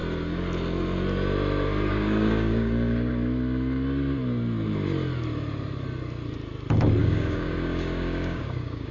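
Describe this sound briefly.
Suzuki GSX-S125's single-cylinder four-stroke engine pulling hard up a steep climb, its revs rising and falling several times.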